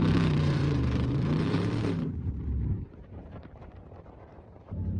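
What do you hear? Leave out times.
Chevy Silverado pickup's engine pulling hard through the gears, its pitch climbing and dropping back at each upshift, over tyre and wind noise from a camera mounted low on the truck's side.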